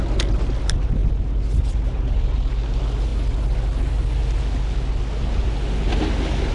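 Steady wind buffeting the microphone over waves washing against the rocks of a breakwater, with two light clicks about half a second and half a second in.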